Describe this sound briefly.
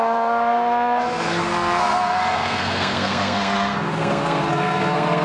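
Several historic single-seater racing cars driving past one after another, their engines overlapping. Each engine climbs in pitch and drops back repeatedly as the car accelerates and shifts up through the gears.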